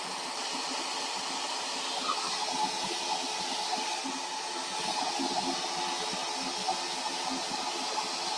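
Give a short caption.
Handheld hair dryer running steadily as hair is dried, its sound changing in character a few times as it is moved about.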